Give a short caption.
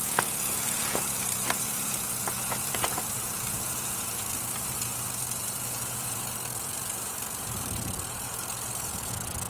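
Small model steam locomotive with a double-acting oscillating cylinder running along the track.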